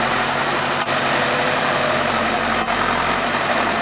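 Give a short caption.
Valtra N121 tractor's diesel engine running steadily and loud while the tractor hauls a log-laden forestry trailer slowly through deep snow.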